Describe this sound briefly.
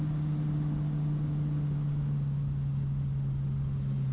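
Jet ski engine running at speed, heard from on board. Its low drone steps up in pitch several times and drops back as the throttle changes, over a steady rush of water spray and wind.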